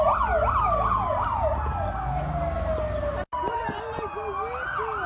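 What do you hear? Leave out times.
Police vehicle sirens from a passing convoy. First a rapid warble.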